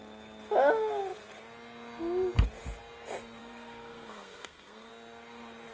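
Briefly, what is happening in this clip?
Small battery-powered fan of a toy bubble gun running with a steady electric hum, dipping briefly a few times as it is held against a child's hair.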